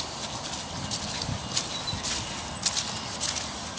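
Footsteps on a muddy, rutted field track, a step roughly every half second, over a low rumble.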